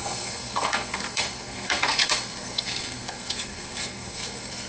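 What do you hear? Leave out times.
Light metal clicks and taps from a connecting rod cap being handled and fitted onto its rod bolts over the crankshaft journal.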